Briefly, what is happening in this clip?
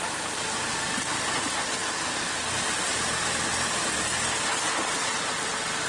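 Land Rover Defender's engine running at low revs as it crawls over rocks in a flowing creek bed, over a steady hiss of running water and rain.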